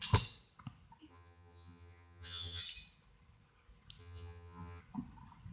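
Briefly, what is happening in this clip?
Handling noise from a handheld camera: rustling and scattered sharp clicks.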